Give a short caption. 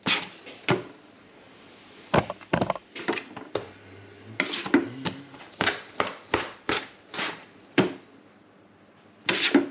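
Dough scraper chopping through bread dough and knocking on a stainless-steel bench as the dough is divided into loaf-sized pieces.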